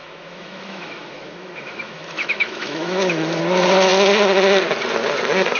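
Rally car engine at high revs, growing steadily louder as the car approaches at speed. There are a few sharp pops about two and a half seconds in, it is loudest around four seconds in, and the engine note dips and climbs as it changes gear.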